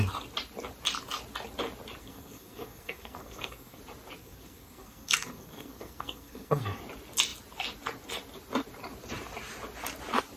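Soft chewing of crispy breaded fried tilapia, with scattered crunches and mouth clicks.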